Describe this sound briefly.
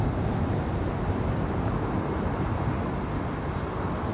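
Boeing 717's two rear-mounted Rolls-Royce BR715 turbofans at takeoff thrust as the jet climbs out.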